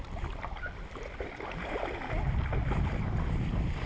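Lake water lapping and trickling around an inflatable kayak, a scatter of small splashes and drips. A low wind rumble on the microphone grows louder about halfway through.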